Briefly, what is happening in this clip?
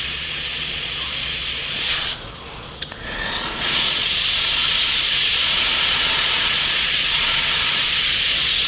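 Compressed air hissing steadily through an Iwata gravity-feed airbrush as the trigger is held to spray paint.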